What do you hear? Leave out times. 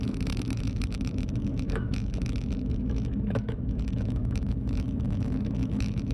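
Mountain bike riding over a dirt road, heard from a camera mounted on the bike: a loud, steady rumble of tyres on the rough surface with frequent small rattles and knocks.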